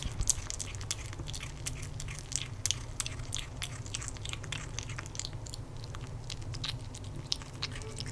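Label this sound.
cat eating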